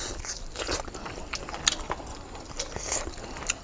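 Close-up eating sounds: biting into and chewing a grilled chicken wing, with scattered sharp crunchy clicks, the loudest about two seconds in.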